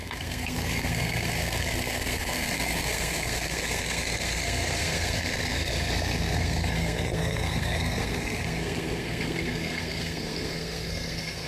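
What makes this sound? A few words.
frying food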